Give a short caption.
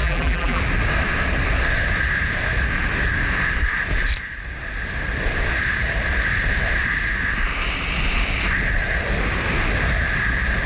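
Small watercraft under way on a rough sea: its engine runs steadily at speed under a steady rush of wind and water, with sharp knocks now and then.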